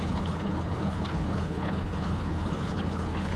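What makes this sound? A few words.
tractor engine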